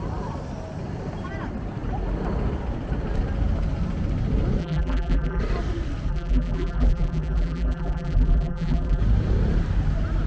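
Busy city street ambience: a low rumble of road traffic and buses that grows louder toward the end, with passers-by talking.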